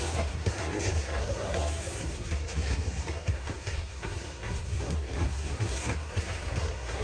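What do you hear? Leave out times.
Freight train's covered hopper cars rolling past close by: a steady deep rumble from the wheels on the rails, with scattered clacks as the wheels cross the rail joints.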